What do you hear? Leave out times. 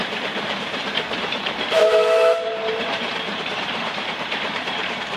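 Narrow-gauge steam locomotive Prince working a train past, a steady rhythmic chuffing and rail clatter.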